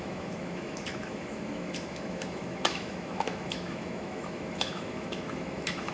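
Close-up eating sounds of rice and chicken liver curry eaten by hand: chewing with scattered wet clicks and smacks, the sharpest about three seconds in, over a steady faint hum.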